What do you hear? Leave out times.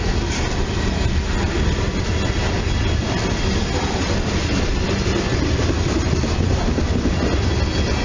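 Freight train cars loaded with containers rolling steadily past: a continuous deep rumble of steel wheels on rail, with repeated clacks of the wheels.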